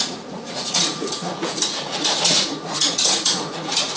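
Small dog scratching and scrabbling at the floor in a quick, irregular run of short scratchy strokes.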